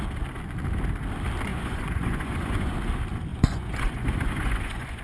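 Wind buffeting a helmet-mounted camera over the rumble and rattle of a downhill mountain bike running fast over a dusty, rocky trail, with one sharp knock about three and a half seconds in.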